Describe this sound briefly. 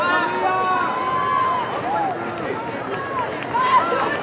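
Spectators shouting and cheering encouragement at runners nearing a cross country finish line: several raised voices calling out at once, overlapping throughout.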